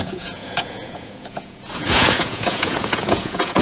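Scattered light clicks and a short rustling scrape from hand tools and parts being handled in a car's engine bay, with quiet gaps between.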